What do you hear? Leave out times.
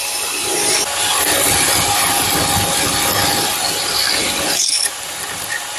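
Bench belt sander running with a wooden axe handle pressed against its abrasive belt, the wood rasping as it is ground to shape.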